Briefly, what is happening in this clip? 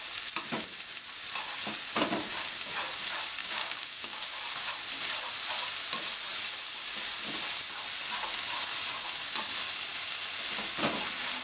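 Sliced negi (Japanese long onion) sizzling steadily in hot oil in a non-stick frying pan, stir-fried with wooden chopsticks that click and scrape against the pan many times.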